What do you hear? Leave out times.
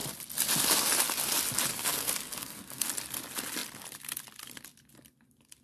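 Paper packaging, red tissue paper and paper-wrapped firecracker packs, crinkling and rustling as it is handled and unwrapped, in several spells with short quiet pauses between them.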